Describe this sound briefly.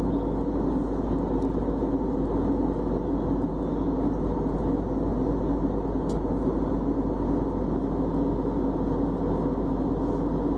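Steady cabin drone of an Airbus A320 in flight: engine and airflow noise heard inside the cabin, with a constant low hum and no change in level.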